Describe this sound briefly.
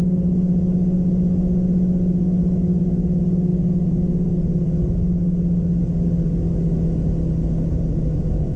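Boeing 737-700's CFM56-7B jet engines running at taxi power, heard inside the cabin as a steady rumble with a low hum.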